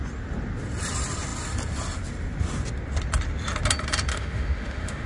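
Metal clicks and clinks of a rooftop tent's support pole being unclipped and pulled out, several in quick succession in the second half, over a steady low rumble.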